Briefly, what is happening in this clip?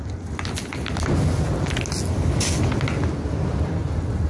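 Fire burning in a building's doorway, crackling and popping over a steady low rumble.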